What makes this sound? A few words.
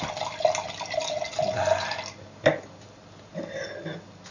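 pouring wine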